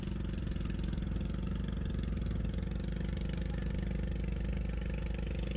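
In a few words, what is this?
boat engine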